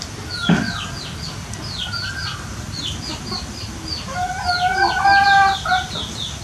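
Small birds chirping in short, high, falling chirps, about three a second, with a louder drawn-out animal call lasting over a second around the middle. One sharp knock comes about half a second in.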